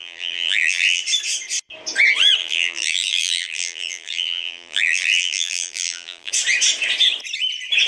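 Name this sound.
cockatiel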